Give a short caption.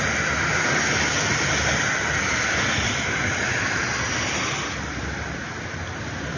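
Road traffic from cars passing on a main road.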